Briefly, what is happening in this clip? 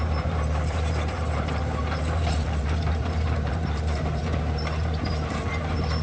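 Heavy diesel earthmoving machinery (a Komatsu bulldozer working with dump trucks) running steadily with a deep engine drone.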